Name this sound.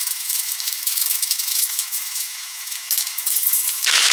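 bread bag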